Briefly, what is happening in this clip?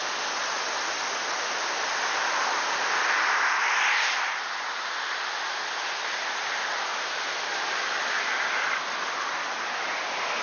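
Whitewater rapids of the Mad River rushing steadily. Two vehicles pass on the highway over it.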